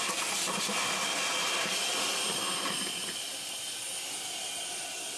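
Vacuum cleaner sucking leaves and debris out of an engine bay through its hose: a steady suction hiss with a few crackles about half a second in, fading away near the end.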